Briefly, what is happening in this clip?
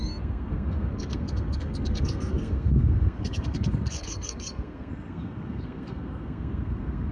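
Caged finches singing in spells of rapid, high twittering notes on and off, over a steady low rumble of wind on the microphone.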